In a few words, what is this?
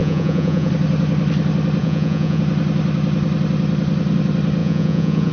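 truck engine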